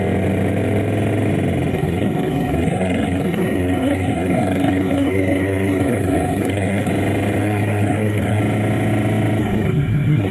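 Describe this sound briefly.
Two-stroke Kawasaki Ninja RR 150 engine running at high revs while riding. Its pitch holds steady.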